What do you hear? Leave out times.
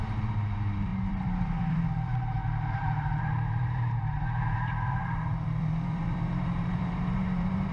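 Mazda MX-5 race car's four-cylinder engine at racing revs, heard from inside the cabin.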